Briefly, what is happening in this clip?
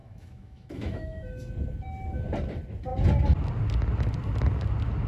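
Interior noise of an electric commuter train pulling away and gathering speed.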